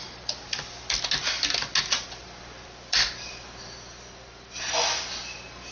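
Computer keyboard keys tapped in a quick run of clicks, then one sharper click of a mouse button about three seconds in, and a brief soft rustle near the end.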